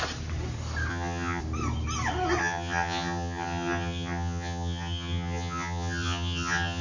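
Four-week-old XL pitbull puppies whining and yelping in many short cries that glide up and down, over a steady low hum.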